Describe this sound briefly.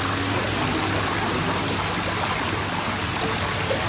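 Water from a koi pond's waterfall pouring steadily into the pond.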